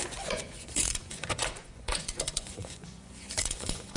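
Metal clicks and clinks of a 21 mm socket and long wrench working on the lug nuts of a car's front wheel as they are loosened, with a short high metallic ring twice.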